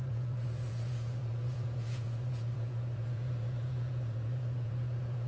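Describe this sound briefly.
A steady low hum runs unchanged throughout, with a few faint clicks and small handling noises over it.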